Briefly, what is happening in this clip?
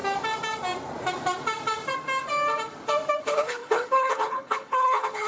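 Basuri telolet bus horn playing a quick multi-note tune, the notes stepping rapidly up and down.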